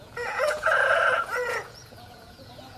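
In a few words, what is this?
rooster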